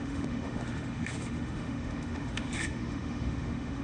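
A few faint metallic clicks as long-nose pliers work a part against an aluminium e-bike motor controller casing, over a steady low hum.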